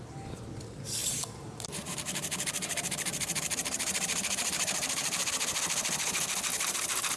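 Fast, even scraping strokes, like sanding or filing a hard surface by hand, starting about one and a half seconds in after a brief hiss, growing louder and stopping abruptly near the end.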